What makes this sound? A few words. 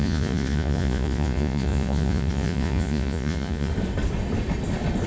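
train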